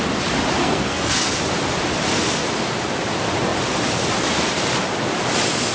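Steady rushing wash of ocean surf, with a few brief louder swishes.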